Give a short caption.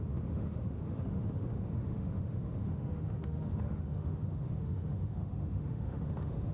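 Intercity bus under way at speed, heard from on board: a loud, steady rumble of engine and road noise, with wind buffeting the microphone.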